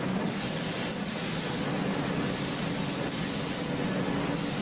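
CNC machining center cold-forming M6 threads in aluminium with an Emuge InnoForm thread former: steady spindle and machine noise with a constant hiss. A short high chirp comes back about every two seconds.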